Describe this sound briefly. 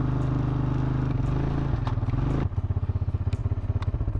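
ATV engine running under throttle as the quad drives along a sandy beach.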